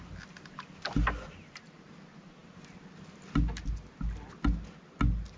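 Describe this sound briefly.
Dull knocks against a small outrigger boat's hull as a fisherman hauls a handline in hand over hand.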